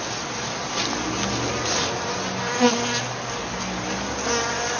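Italian honey bees buzzing over the open comb of a top-bar hive: a steady hum of the colony, with brief louder buzzes now and then, the loudest a little under three seconds in.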